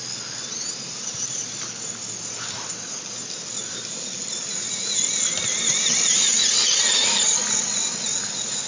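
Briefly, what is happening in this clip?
Axial SCX10 Trail Honcho RC crawler's electric motor and gear drive whining as it drives.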